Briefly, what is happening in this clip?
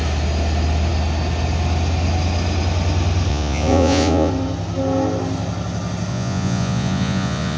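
LIRR DE30AC diesel-electric locomotive's EMD 12-cylinder 710 engine running with a steady low hum, with a few brief high-pitched sounds along the way.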